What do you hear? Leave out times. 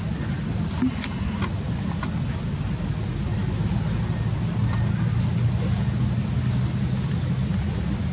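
Insects droning at one steady high pitch, over a low steady rumble.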